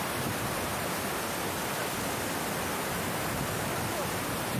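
Waterfall and the whitewater creek below it: a steady, even rush of water.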